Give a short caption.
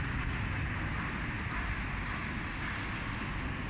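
Steady street traffic noise.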